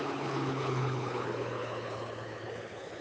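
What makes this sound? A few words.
airplane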